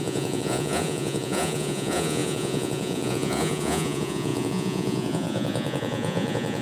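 Two-stroke engine of a Tabata backpack brush cutter, over seven years old with its original carburettor and exhaust, revved in several short throttle blips, then settling to a steady idle about four and a half seconds in.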